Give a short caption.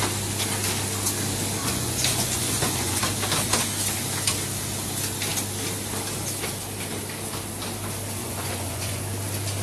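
Automatic plastic coat hanger production line running: a constant rapid clatter of parts and machine clicks over a steady hum.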